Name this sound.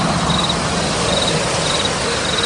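cricket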